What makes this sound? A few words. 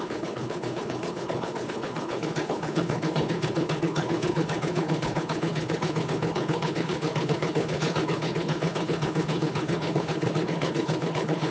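embroidery machine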